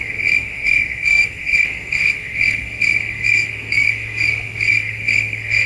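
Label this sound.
chirping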